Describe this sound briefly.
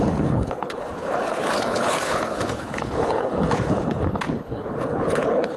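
Skateboard wheels rolling over the concrete of a skate park bowl, a steady rumble broken by scattered clacks and knocks of the board and trucks.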